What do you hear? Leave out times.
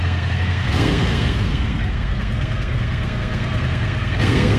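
Suzuki V-Strom 1000XT's V-twin idling through a Yoshimura exhaust, echoing in an underground parking garage.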